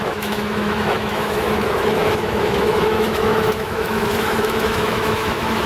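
Steady rolling rumble of fast travel along a paved path, with a constant low hum and a higher hum above it that fades near the end.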